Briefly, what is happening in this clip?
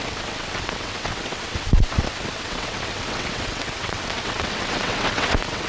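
Steady hiss and crackle of an old optical film soundtrack.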